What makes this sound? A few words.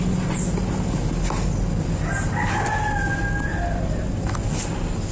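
rooster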